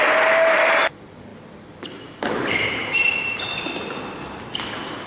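Table tennis rally: a plastic ball clicking back and forth off the rubber bats and the table, several hits ringing briefly. Before that, applause cuts off about half a second in.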